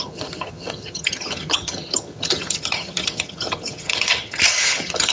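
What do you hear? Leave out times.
Langoustine shells crackling and snapping as they are twisted and peeled apart by hand, in bursts of quick clicks, with biting and chewing of the tail meat. The langoustines are not fully thawed, so the meat is hard to pull out of the shell.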